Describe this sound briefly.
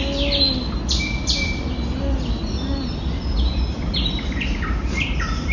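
Several wild songbirds singing and calling, with overlapping whistled phrases, trills and short chirps, over a steady low background rumble.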